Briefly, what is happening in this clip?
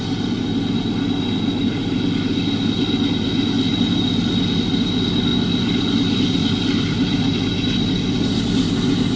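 Loaded iron-ore train's diesel-electric locomotives working hard at full power as they climb toward the camera, a loud, steady engine rumble with a constant high whine.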